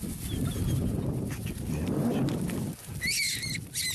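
A rabbit screaming, one loud high-pitched squeal about three seconds in, as the whippet catches it. Before that, a low rumbling noise on the microphone.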